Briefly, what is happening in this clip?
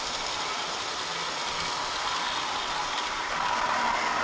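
H0-scale model train with BN F45 diesel locomotives running on track.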